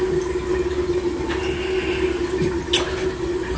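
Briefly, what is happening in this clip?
Water running steadily from a tap, with a steady hum under it and a few sharp clicks and knocks over it.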